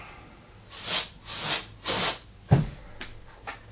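Canned compressed-air duster sprayed through its straw in three short, faint bursts to blow dust off the LCD panel, followed by a light click.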